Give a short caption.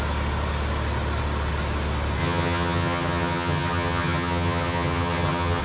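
Steady drone of a light aircraft's single piston engine and propeller, heard inside the cockpit in flight: a deep, even hum with a wash of hiss over it and no change in pitch or level.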